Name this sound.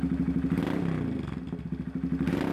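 motorcycle exhaust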